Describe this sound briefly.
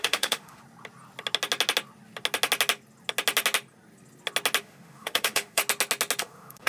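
A wood chisel being struck in quick runs of rapid taps as it chops into a hardwood joint line, the runs separated by short pauses.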